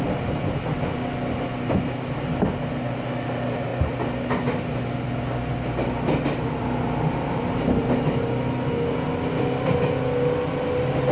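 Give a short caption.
Running sound inside a Seibu 4000 series resistor-controlled electric train car: a steady motor and gear whine over wheel and track noise, with scattered clicks of rail joints.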